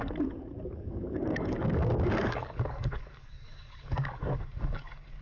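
Scuba diver's backward-roll entry into the sea: a splash right at the start, then a rush of bubbling underwater around the camera for about two and a half seconds. The camera then breaks the surface into small splashes of choppy water with wind buffeting the microphone.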